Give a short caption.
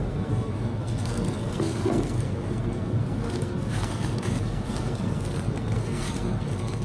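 Steady low hum and water noise of a running reef aquarium's pumps and circulation.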